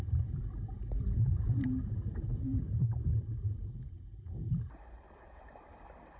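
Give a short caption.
Muffled underwater rumble and gurgle of lake water and bubbles, heard through an iPhone in a waterproof housing as a swimmer dives.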